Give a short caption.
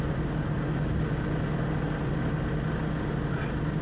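Steady low hum of an idling diesel truck engine.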